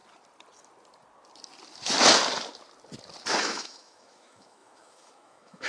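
A folded pop-up throw tent tossed into the air: two short rustling whooshes of its fabric and spring hoops, the first and louder about two seconds in, the second about a second later. The tent does not spring fully open.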